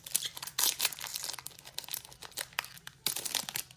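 Foil wrapper of a Pokémon trading-card booster pack crinkling and tearing as it is ripped open by hand, a dense run of sharp crackles.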